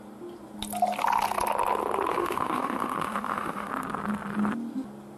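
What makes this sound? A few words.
pouring liquid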